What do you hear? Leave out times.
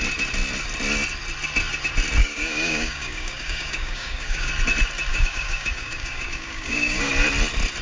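Two-stroke Suzuki RM motocross bike being ridden, its engine revving up and down repeatedly as the throttle is worked.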